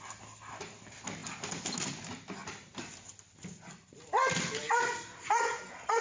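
Belgian Malinois police dog barking, a run of about six sharp barks roughly half a second apart in the second half.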